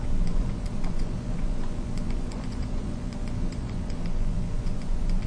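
A low, steady hum with faint, irregular light clicks scattered through it, from a computer workstation in use.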